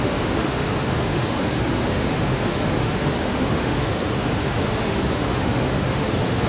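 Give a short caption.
Steady rush of a large waterfall in heavy flow, pouring over the drop.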